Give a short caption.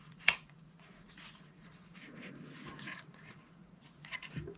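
Sony A6400 camera body and 18-105mm f/4 zoom lens being handled as the lens is mounted.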